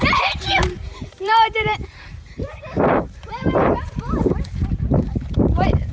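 Children's high-pitched calls and shouts without clear words. They come about one and a half seconds in, again near four seconds, and briefly near the end, among rustling, knocking and footstep noise from a handheld phone being carried across grass.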